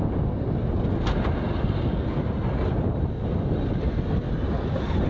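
Heavy wind buffeting on the microphone over the low rumble of a pickup truck with a BOSS DXT V-plow driving up while pushing snow with the blade.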